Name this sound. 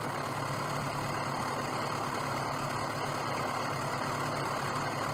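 aircraft engine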